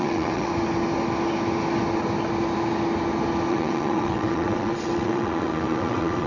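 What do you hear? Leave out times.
A motor running steadily with a constant hum.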